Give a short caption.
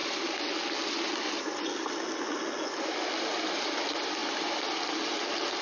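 Steady rain falling on garden foliage, with occasional sharp drops striking close by.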